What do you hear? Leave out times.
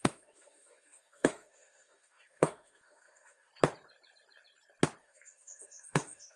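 A stick beating a bundle of fish-poison plant material at the stream's edge, crushing it to release the poison into the water.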